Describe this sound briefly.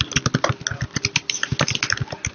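Computer keyboard typing.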